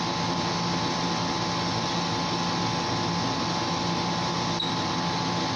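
Steady electrical hum with background hiss. There is one short, sharp click about four and a half seconds in.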